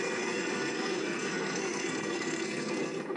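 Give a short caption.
Steady mechanical running sound, like an engine.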